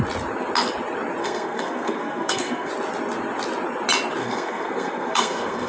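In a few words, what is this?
mothballs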